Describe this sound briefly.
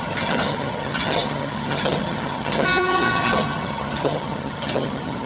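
Short train of two Network Rail GLV vans and a Class 73 locomotive passing close by with a steady rumble and clatter.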